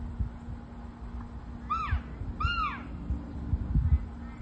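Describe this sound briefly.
Canada geese honking.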